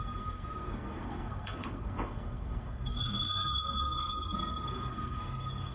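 Small altar bell rung at the elevation after the words of institution over the bread. An earlier ring is fading at the start, and a few light knocks come about one and a half seconds in. About three seconds in, the bell is shaken again in a quick cluster of strokes, and its bright ringing dies away over some three seconds.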